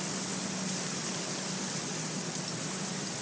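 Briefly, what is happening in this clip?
Boat hull breaking through river ice and shoving broken ice slabs aside: a steady, dense rushing noise of ice and water.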